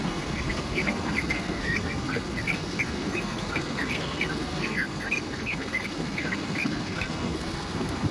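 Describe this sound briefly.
Waterfall giving a steady rush of falling water, with birds calling over it in quick runs of short, high, repeated notes and trills.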